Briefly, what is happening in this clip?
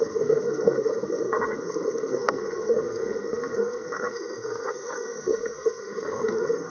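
Underwater sound heard through a camera housing: a scuba diver's regulator and the rush of exhaled bubbles. There is a steady hiss and hum.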